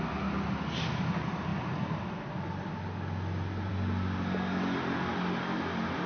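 Steady low background hum, with a short soft hiss about half a second in.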